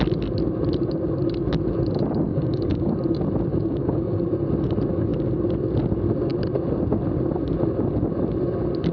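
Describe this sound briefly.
Riding noise from a camera mounted on a racing bicycle in a moving bunch: a steady rush of wind and tyres on the road with a constant hum and frequent small clicks and rattles.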